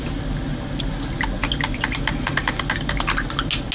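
A run of light, irregular clicks and taps, starting about a second in and coming quicker and louder toward the end, like typing.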